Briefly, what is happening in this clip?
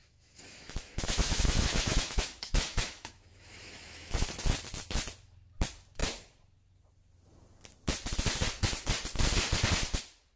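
Small firecrackers fixed to a fidget spinner going off.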